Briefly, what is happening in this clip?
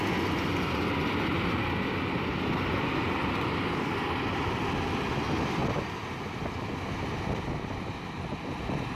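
Yanmar AW70 rice combine harvester running steadily under load: its diesel engine and threshing machinery make a continuous mechanical drone.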